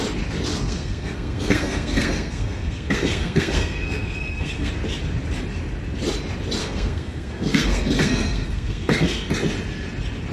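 Slow-moving freight train of loaded flat wagons rolling past, its wheels clunking over rail joints in groups every second or two over a steady rumble.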